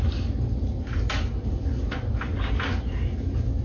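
A few short clicks and scrapes of metal tongs and a stirring spoon as browned beef chunks are lifted off a tray and dropped into a pot, over a low steady hum.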